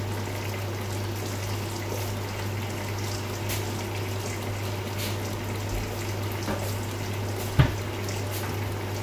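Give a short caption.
Food simmering in a covered pan on the hob: a quiet, steady bubbling hiss under a glass lid, over a steady low hum.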